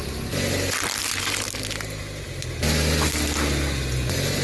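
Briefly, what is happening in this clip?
Car engine running and revving gently as the car creeps forward and back, its pitch rising and falling.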